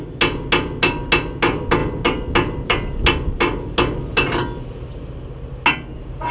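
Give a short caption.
Hammer striking steel at a welded seam.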